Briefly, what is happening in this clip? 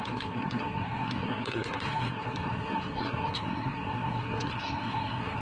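Metal spoon clicking and scraping against a plastic cup of fruit salad while she eats, in scattered light clicks, over a steady background hum with a single high tone.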